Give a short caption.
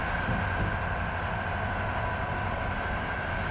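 Train running steadily along the track, heard from inside the front cab: a continuous rumble with a steady high hum over it and a few faint clicks from the wheels.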